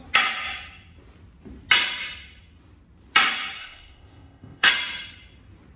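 Wooden hanbo striking an upright wooden staff four times, about a second and a half apart. Each hit is a sharp wood-on-wood knock with a short ringing tail.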